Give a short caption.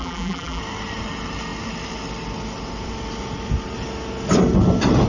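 Hydraulic hay baler's power unit running with a steady hum.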